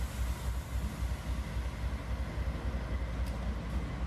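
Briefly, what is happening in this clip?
Diesel-electric freight locomotives, led by a GE AC44i, passing close at low speed with a deep, pulsing engine rumble. A steady high-pitched whine runs underneath, and scattered clicks and clacks come from the wheels over the rail joints.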